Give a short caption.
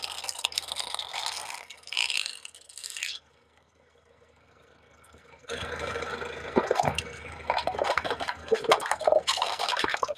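Wet crackling and squishing of things being crushed under a car tyre, in two stretches with a short quiet break between them.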